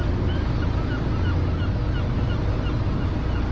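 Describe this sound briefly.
Steady road and engine rumble from a moving car, with wind buffeting the car-mounted GoPro Hero 5's microphone.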